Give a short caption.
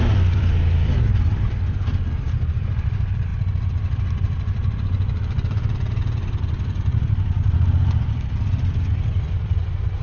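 Off-road vehicle engine running under way on a trail, its pitch rising and falling with the throttle.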